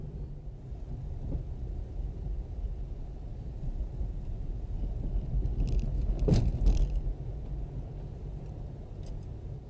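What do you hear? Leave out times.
Road and engine rumble inside a moving car, picked up by a dash camera.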